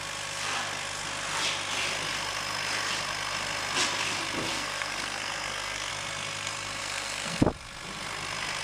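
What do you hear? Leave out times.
CO2 laser cutting machine working on PVC carpet with its exhaust fan running: a steady hum and rush of air.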